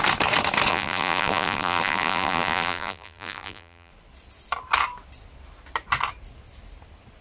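Clear plastic sleeve crinkling as thin metal cutting dies are pulled out of it, for about three seconds; then near quiet with a few light metallic clinks of the dies knocking together.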